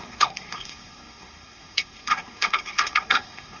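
Sharp clicks of a long-nosed utility lighter's igniter being triggered to light a methylated-spirits stove burner: a single click about half a second in, another at two seconds, then a quick run of about ten clicks.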